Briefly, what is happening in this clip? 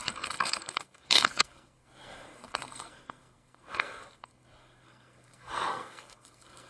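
Someone climbing a birch tree: hands and clothing scrape and rub against the bark, with twigs and leaves rustling and crackling in irregular bursts.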